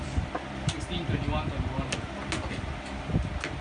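Voices talking in the background, with several sharp clicks of trading cards in plastic sleeves being picked up and laid down on a playmat.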